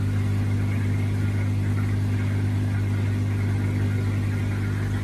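Aquarium pump humming steadily: an even low hum with a fainter higher tone above it.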